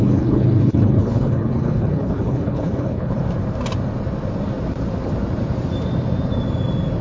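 Honda Jazz heard from inside its cabin, engine running with a low steady rumble of road and traffic while it creeps in a traffic queue. One light click about three and a half seconds in.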